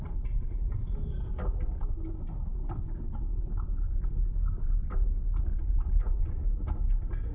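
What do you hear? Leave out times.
Car driving, heard from inside the cabin: a steady low rumble of engine and road noise, with scattered small clicks and knocks.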